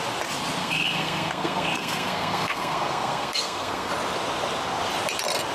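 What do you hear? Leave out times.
Steel serving ladle clinking against big steel vessels and plates in a few sharp taps, over steady street-traffic noise.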